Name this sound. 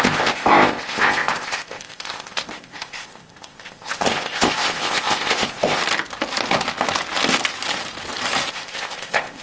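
bubble wrap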